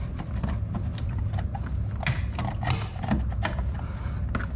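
A plastic strut tower cap being worked by hand under plastic trim and into place over a car's front strut tower: scattered clicks, taps and scrapes of plastic parts, the sharpest a little past two and a half seconds in.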